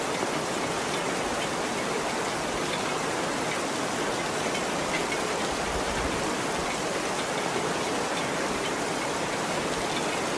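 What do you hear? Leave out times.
Heavy rain falling steadily on stone paving and leaves, a dense, even hiss of drops.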